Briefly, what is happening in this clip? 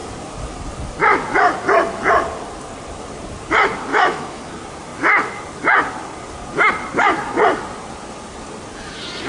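Dogs barking in repeated bouts of about three to five quick barks, with short pauses between bouts.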